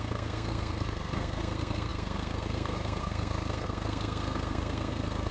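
2017 KTM 350 EXC-F's single-cylinder four-stroke engine running steadily under way on the trail.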